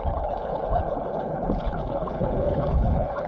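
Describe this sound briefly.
Muffled underwater sound picked up by a camera in its waterproof housing: water sloshing and gurgling, irregular knocks and thuds, and a faint steady hum.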